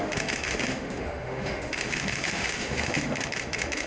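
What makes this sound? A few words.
camera shutter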